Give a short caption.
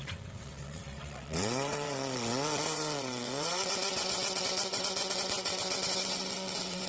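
Portable fire pump's engine idling.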